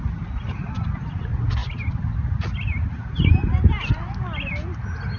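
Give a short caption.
Short high bird chirps now and then over a steady low rumble.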